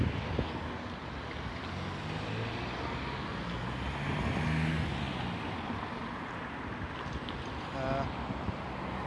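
Cars driving past close by on a road, a steady wash of engine and tyre noise that swells to a peak about halfway through.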